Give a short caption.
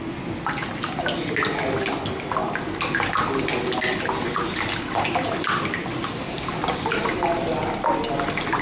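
A bare hand squishing and mixing a runny brioche mixture in a large ceramic dish: irregular wet squelches and slaps.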